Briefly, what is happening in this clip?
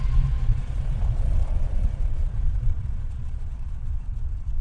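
A deep, low rumble with little higher sound.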